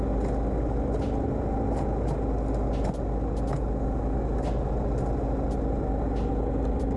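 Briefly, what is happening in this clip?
A boat's engine running steadily at one constant speed: a deep, even hum whose pitch does not change.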